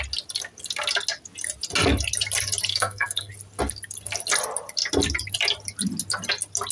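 Hands splashing and rubbing in shallow water in a plate, rinsing off foamy face wash: irregular drips and splashes, with a couple of louder thumps, the loudest about one and a half seconds in.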